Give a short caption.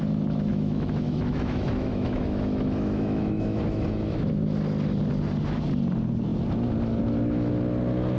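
Yamaha sports motorcycle's engine heard from on board while riding along a road, the engine note rising and falling with the throttle.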